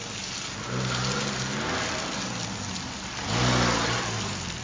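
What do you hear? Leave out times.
Eggs, buns and pork jerky sizzling steadily on a flat steel griddle, with sharp scrapes and clicks of a metal spatula on the griddle a few times.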